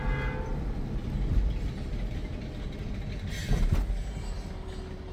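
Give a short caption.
Steady low rumble of a car driving on a gravel road, heard from inside the cabin.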